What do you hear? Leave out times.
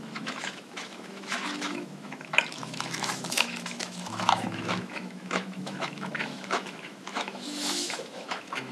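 Close-miked chewing and biting of a mouthful of pork (jokbal and bossam): many small mouth clicks and smacks.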